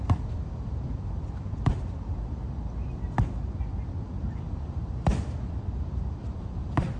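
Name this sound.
boxing pads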